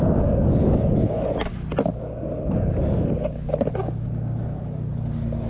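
Skateboard wheels rolling over rough asphalt with a steady rumble, with a few sharp clacks about two and four seconds in.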